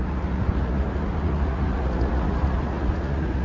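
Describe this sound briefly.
Street traffic: a steady rumble of passing vehicles' engines and tyres on a busy road.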